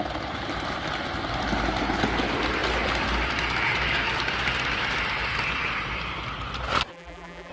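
Garden-scale model train running on its outdoor track, a rolling rumble of wheels on rails that swells and then eases off. A sharp click about seven seconds in, after which the sound drops away to a faint hiss.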